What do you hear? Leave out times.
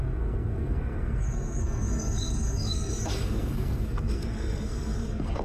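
Steady low rumble of an airliner cabin in flight, with a few faint clicks over it.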